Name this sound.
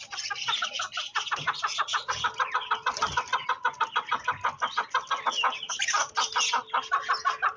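budgie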